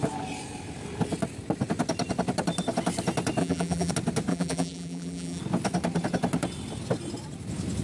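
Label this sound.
hammer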